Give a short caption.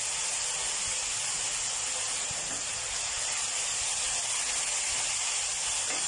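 Stir-fry of minced pork, amaranth greens and holy basil sizzling in a wok with a steady hiss, cooked without oil, with a few faint taps as it is stirred.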